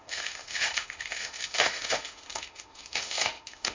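Baseball card pack wrapper crinkling and tearing as it is opened by hand: an irregular run of crackly rustles that stops just before the end.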